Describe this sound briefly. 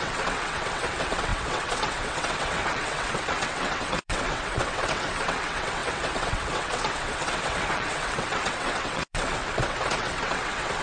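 Steady rain falling.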